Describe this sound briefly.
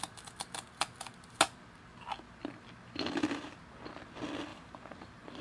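Close-miked crunching as a thin sugar-glazed cracker is bitten and chewed, picked up by a clip-on lavalier microphone.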